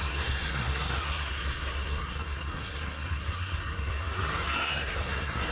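Electric RC racing trucks' motors whining, several at once, their pitch rising and falling as they speed up and slow around the track, over a steady low rumble.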